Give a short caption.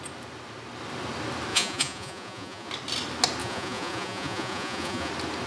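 Metal spatula scraping and clinking against an aluminium wok as fried rice is stirred and turned.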